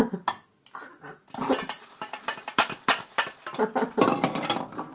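Pots, pans and cutlery clattering while being washed up by hand: a quick run of sharp metal knocks and clinks, with a brief pause about a second in.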